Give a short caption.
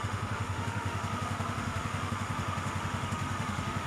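Small fishing boat's engine running steadily under way, with a fast, even beat that does not change.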